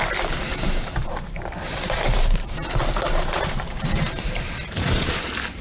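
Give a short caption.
Plastic shrink wrap being torn and crinkled off a sealed trading-card hobby box, with small knocks of the cardboard box being handled.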